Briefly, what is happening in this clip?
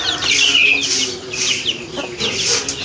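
Domestic chickens clucking, with small birds chirping, and the scratchy strokes of a broom sweeping bare ground in the later part.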